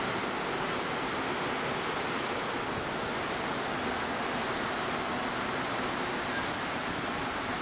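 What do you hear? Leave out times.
Rubber-tyred Montreal Metro train arriving and pulling into the station.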